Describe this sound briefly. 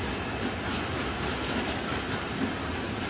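Freight train hauled by two Renfe class 333 diesel locomotives passing.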